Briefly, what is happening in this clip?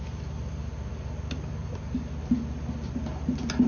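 Steady high-pitched chorus of crickets.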